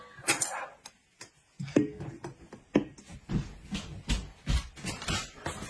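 Stainless-steel basins clanking as they are set down upside-down over bowls on a wooden table, followed by a run of knocks and thuds.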